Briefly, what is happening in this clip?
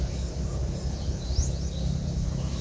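Outdoor rural ambience.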